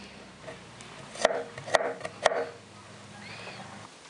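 Kitchen knife slicing a garlic clove on a wooden cutting board: three sharp knocks of the blade on the board, about half a second apart, over a low steady hum.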